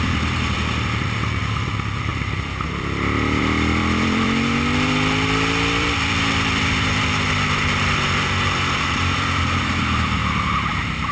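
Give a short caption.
Aprilia Tuono's 60-degree V-twin engine under way, its revs rising and falling again and again.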